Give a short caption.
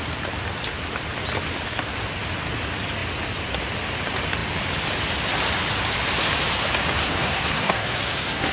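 Steady rain falling, with single drops ticking sharply close by.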